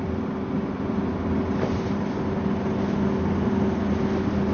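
Steady background noise: a constant hiss with a low, even hum, getting a little louder about one and a half seconds in.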